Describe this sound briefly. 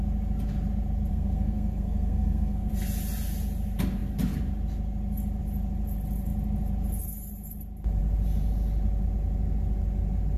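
Forklift running, heard from the driver's seat: a steady low hum with a few held tones and scattered clicks and rattles.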